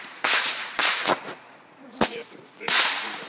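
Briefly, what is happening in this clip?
Fireworks going off: about ten sharp cracks at uneven intervals, some in quick pairs.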